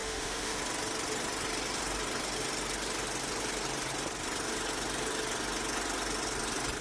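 A steady mechanical running noise: a constant whirr with a low hum and a fast, even rattle underneath.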